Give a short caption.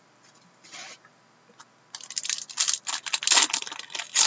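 A trading-card pack wrapper being torn open and crinkled.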